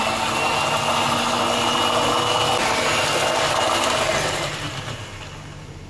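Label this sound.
hand mixer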